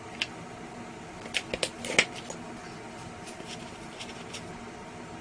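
Light clicks and taps of a small bobby-pin pick and small metal tools being handled on a workbench: one about half a second in, then a quick cluster of several about one and a half seconds in, and fainter ticks after. A steady low hum runs underneath.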